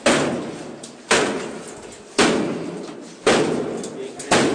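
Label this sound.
door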